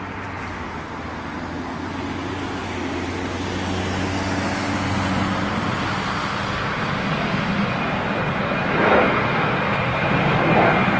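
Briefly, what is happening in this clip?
McDonnell Douglas MD-11 cargo jet on approach, its jet engines growing steadily louder as it comes in and passes close overhead.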